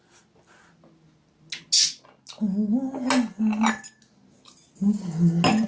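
Tableware knocking and clinking on a table as things are moved by hand, with a short sharp hiss about two seconds in and a cluster of knocks near the end. A few wordless vocal sounds come in between.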